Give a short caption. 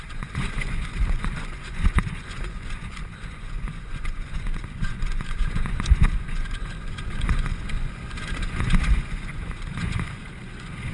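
Mountain bike descending fast on a dirt trail: tyres rolling over dirt and roots, with the bike rattling and clattering irregularly over every bump and wind rushing across the microphone.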